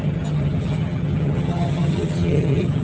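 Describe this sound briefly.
A fishing boat's engine running steadily with a low, even drone.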